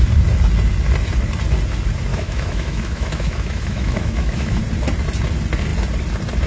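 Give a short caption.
Thunderstorm noise.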